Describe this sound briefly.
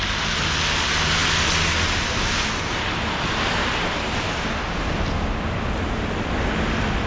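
Car driving on a rain-soaked road: a steady hiss of tyres on wet pavement over a low rumble of road and engine noise.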